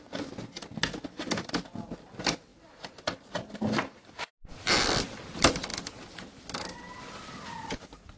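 Gloved hands fastening plastic zip ties around wiring in a metal breaker panel: scattered small clicks and rustles, then a much louder rasping stretch a little past halfway that fades away over about three seconds.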